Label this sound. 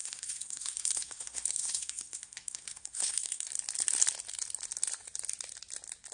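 snack wrapper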